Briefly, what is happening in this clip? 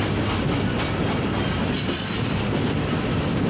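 Train cars rolling past close by: a steady rumble of steel wheels on rail, with clicks as they cross rail joints.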